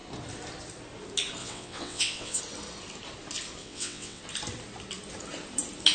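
Wet eating sounds of a meal eaten by hand: chewing and lip smacks with fingers mixing rice in curry gravy, heard as a string of short wet clicks, the sharpest near the end.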